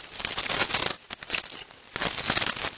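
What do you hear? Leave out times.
Thin plastic bag crinkling and rustling under the hands as empanada dough is folded inside it and its edges pressed.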